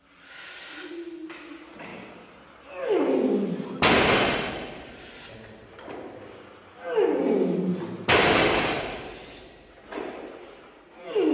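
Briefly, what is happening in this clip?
A weightlifter's loud, forceful breathing and roaring grunts while he sets up over a heavy barbell.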